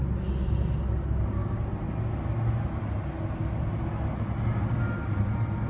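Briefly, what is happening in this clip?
Steady low background rumble with a light hiss above it, even throughout with no distinct events.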